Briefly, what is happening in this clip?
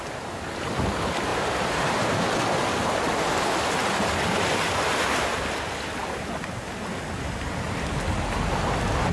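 Sea waves breaking and washing up a sandy beach.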